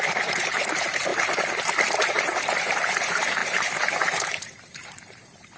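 A hand sloshing and scrubbing in a plastic basin of muddy, soapy water: steady splashing that stops about three-quarters of the way through, followed by faint water sounds as the toy comes out dripping.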